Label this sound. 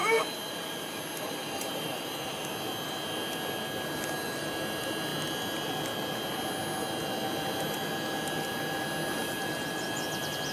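engine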